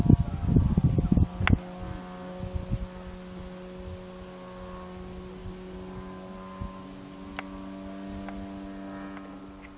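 Wind buffeting the microphone for about two seconds, ending with a click, then a steady low hum made of several held tones that shift slightly in pitch midway.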